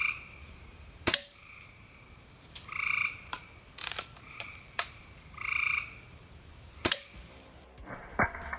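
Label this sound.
frog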